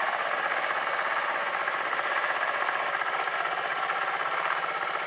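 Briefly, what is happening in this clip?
Small engine running at a steady speed, with a fast, even rattle and no revving.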